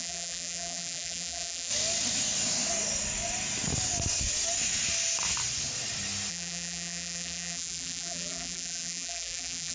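Tormach PCNC 1100 CNC mill running a small tool around a tool-steel insert, with a steady hiss of mist coolant from a brass nozzle. A faint whine rises and falls over and over as the machine moves, with a few sharp ticks about halfway through.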